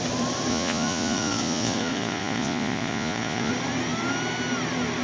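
Stepper motors of a homebrew 3-axis CNC machine driving its ball-screw axes, a whine that rises and then falls in pitch as each move speeds up and slows down, over a steady hum. A few sharp ticks in the first half.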